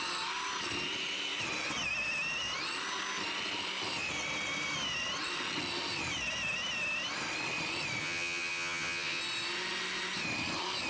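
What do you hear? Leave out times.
Bauer 20V cordless electric chainsaw running at full speed and cutting into a log: a steady high whine that dips in pitch several times as the chain bites into the wood.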